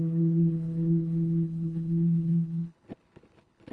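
A woman's voice holding one long, low hummed note that wavers slightly in loudness and cuts off sharply about three seconds in.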